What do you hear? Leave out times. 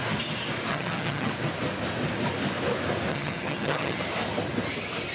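Freight train coal hopper cars rolling past close by, steel wheels running steadily on the rails.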